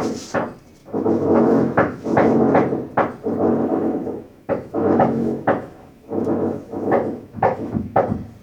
Sound effects > Other mechanisms, engines, machines
Heavy hammering and drilling works in apt. zone 2
Three neighboring apartments decided to remodel simultaneously, and far from being angry, I decided to record a few minutes of the torture and share it with all of you, sonic nerds of the world. Perhaps the annoyance that will accompany me for a month will be useful to someone who needs this for a project. The package includes three zones: the hammering zone, the drilling zone, and an intermediate zone where both fight equally to drive the other neighbors crazy. Enjoy the horror.
constructing, demolition, drilling, hammering, remodel, tools